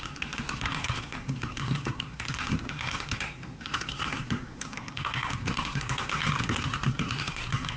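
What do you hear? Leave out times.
Fast typing on a computer keyboard, with runs of keystrokes broken by two short pauses.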